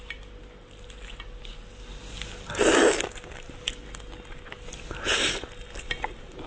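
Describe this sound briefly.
Raw shrimp shells crackling and tearing as they are peeled by hand, mixed with close-up chewing, picked up by a clip-on microphone. There are many small crackles throughout and a few louder crunches, with a faint steady hum underneath.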